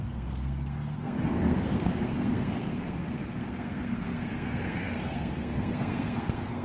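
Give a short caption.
Road traffic.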